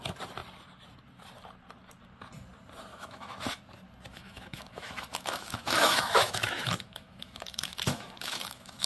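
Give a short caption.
Trading-card packaging being torn open and crinkled, most likely the foil wrapper of a pack of baseball cards from a blaster box.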